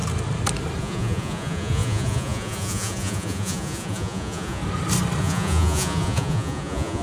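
Steady low rumble of road traffic. A thin plastic carry bag crinkles as it is pulled open and slipped around a lidded plastic cup of iced tea, giving short crackles through the middle of the stretch.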